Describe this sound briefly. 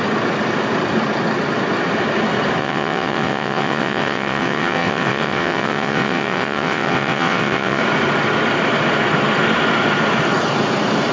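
CLAAS tractor's engine running steadily while pulling a Claydon seed drill through stubble.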